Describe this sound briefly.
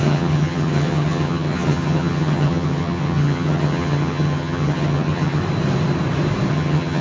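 Snack pellet production line machinery running: a loud, steady factory din with a low hum and a faint high whine held throughout.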